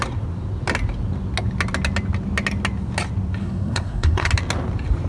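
A run of irregular sharp clicks and ticks, with a faint steady low hum under the middle part.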